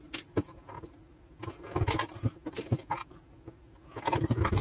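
Wire stripper and stiff wires being handled over a plastic gang box: short clusters of small clicks and rattles, about two seconds in and again near the end.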